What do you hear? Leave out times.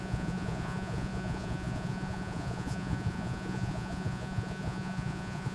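Boeing 757 airliner heard from inside the passenger cabin during the landing roll: a steady roar of jet engines and rushing air, with a strong low hum and a thin higher whine, easing slightly as the jet slows on the runway.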